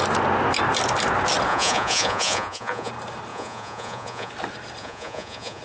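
Socket ratchet clicking in quick, irregular runs as it backs out the 10 mm valve-cover bolts on a lawnmower's overhead-valve engine. The clicking stops about two and a half seconds in, and after that only faint ticks of tool handling remain.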